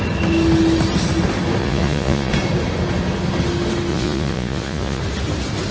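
Freight train tank cars rolling past close by, steel wheels rumbling and clacking steadily on the rails. A faint thin squeal comes and goes in the middle.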